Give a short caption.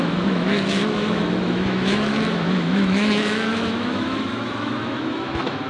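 GT3 race cars accelerating past one after another, their engines climbing in pitch and dropping back with each upshift, over and over.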